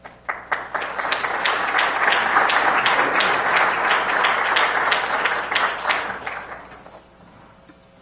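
Audience applauding: a few scattered claps, then full applause from a large seated crowd that fades away about six and a half seconds in.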